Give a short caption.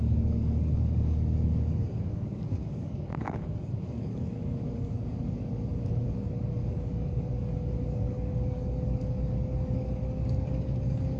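A car in motion heard from inside the cabin: a steady low engine and road drone.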